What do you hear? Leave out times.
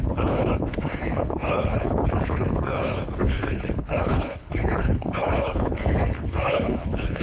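Heavy, rhythmic panting of a man running uphill while exhausted, his breaths coming in quick regular gusts.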